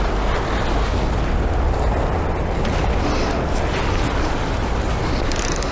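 Wind buffeting the microphone with a deep, uneven rumble over a steady rush of open sea.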